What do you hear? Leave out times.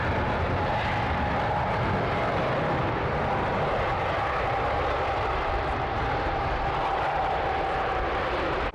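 Airbus A380-800 jet engines on the landing rollout.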